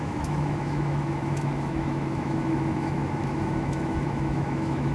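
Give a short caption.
Inside the cabin of a Boeing 737-800.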